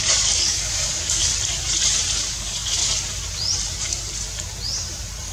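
Outdoor ambience among the temple stones: short, high-pitched rising chirps repeat about once a second over a steady low rumble, with a single sharp click a little after five seconds in.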